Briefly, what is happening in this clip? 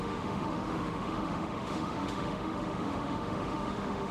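Loud, steady mechanical running noise with a high, steady whine over a low drone.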